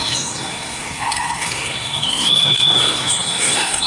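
Forest birds calling with short, high whistled notes that glide in pitch, the loudest a bit past halfway, over the rustle of people walking through undergrowth with a sharp crack or two underfoot.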